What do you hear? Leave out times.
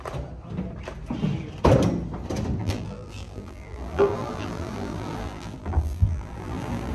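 Large cardboard box holding a heavy machine being pushed and slid across a pickup truck bed, the box scraping along with several knocks and thumps.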